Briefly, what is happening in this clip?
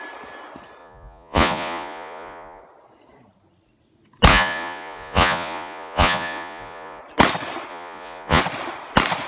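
Ten pistol shots fired one at a time.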